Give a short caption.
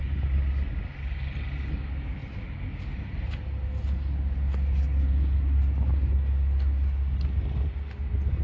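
Wind buffeting the phone's microphone outdoors: a steady low rumble, with light ticks scattered through it.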